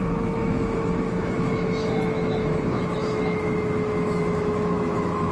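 Shinkansen running noise heard inside the car's vestibule: a steady rumble and hiss with a thin whine that slowly drops in pitch as the train slows.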